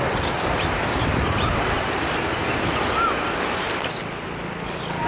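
Steady outdoor background noise with faint bird chirps and a single light click about four seconds in.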